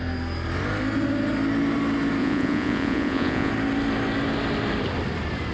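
Can-Am Outlander quad's engine running under throttle on a dirt track, its pitch rising about a second in, holding steady, then easing off about five seconds in.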